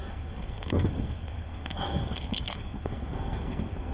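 Close handling noise as a caught largemouth bass is unhooked by hand: faint rustling and crackling, with two sharp knocks, one about a second in and a louder one near the end.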